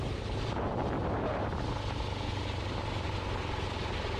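Motorcycle engine running steadily at road speed, with wind noise rushing over the microphone.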